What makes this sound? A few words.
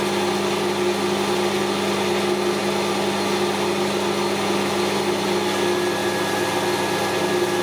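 lathe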